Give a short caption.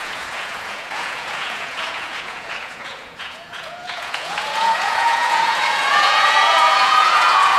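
Audience applauding in a large hall.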